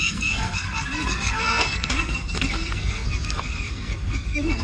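A flock of birds calling together without a break: many short, overlapping honking and chirping calls, several each second.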